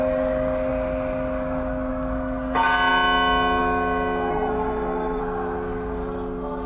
fish truck at 1:00, Draguc Istria
the fish truck comes to Draguc, a small Istrian hilltown